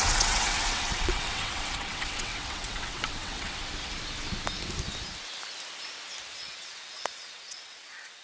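Light rain falling outdoors: a steady patter with a few sharper drip ticks, fading out gradually toward the end.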